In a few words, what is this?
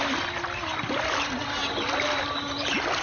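water splashing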